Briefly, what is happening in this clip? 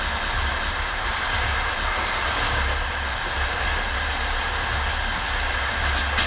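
Inside a compartment sleeping car of a moving passenger train: the steady low rumble of the carriage running on the rails, with a few clacks of the wheels over rail joints now and then.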